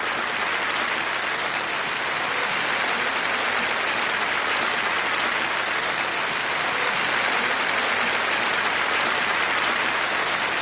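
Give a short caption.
Theatre audience applauding steadily, growing gradually louder.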